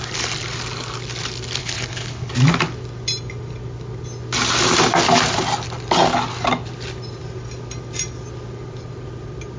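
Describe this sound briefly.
Plastic packaging bag and bubble wrap crinkling and rustling in repeated bursts as they are pulled open and peeled off a metal camera cage.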